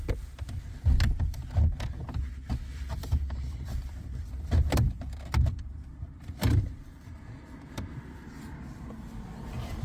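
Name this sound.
dashboard trim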